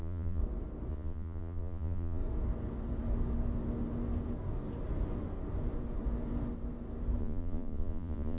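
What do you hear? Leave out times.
Yutong Nova coach driving, heard from inside the cabin: a steady low rumble of engine and road, with an engine tone that climbs slowly as the coach gathers speed.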